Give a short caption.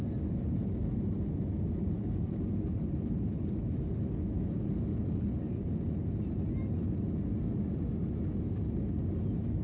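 Cabin noise of an Airbus A321 climbing after takeoff: the engines and rushing airflow make a steady low rumble heard from a window seat.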